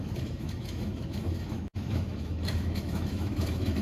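Steady low engine-like rumble of airport machinery on the apron, heard through the terminal glass. The sound drops out abruptly for a moment about two seconds in.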